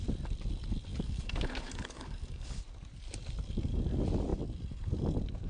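YT Capra full-suspension mountain bike riding fast down a dirt singletrack: a constant low rumble from the tyres and wind, broken by frequent short clicks and rattles from the bike, with a few swells of rushing noise.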